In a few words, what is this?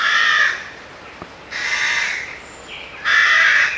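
bird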